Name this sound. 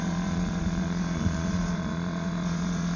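spray gun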